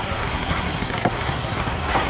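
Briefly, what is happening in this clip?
A river raft (lanting) moving upstream.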